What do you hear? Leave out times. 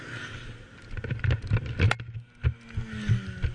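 Motorcycle running off the road into roadside brush: a rush of noise.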